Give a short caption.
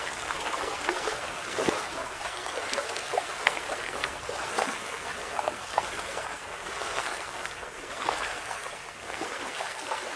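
Small waves lapping on a sandy lakeshore.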